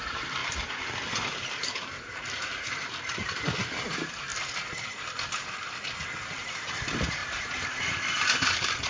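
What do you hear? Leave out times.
Battery-powered Plarail toy train running on plastic track.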